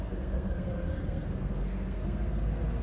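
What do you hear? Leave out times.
Alexander Dennis Enviro300 single-deck bus's diesel engine running steadily.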